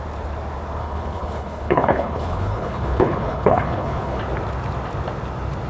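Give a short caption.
Thin ice clinking and cracking as mute swans push through it.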